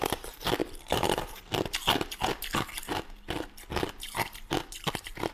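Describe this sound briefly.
Thin sheet ice frozen in a silicone mould being bitten and chewed, close-miked: a dense, continuous run of sharp crunches, cracks and crackles.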